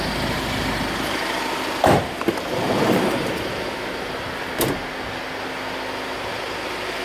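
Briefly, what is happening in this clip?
A Hyundai Starex van's doors and fittings being handled over a steady low hum.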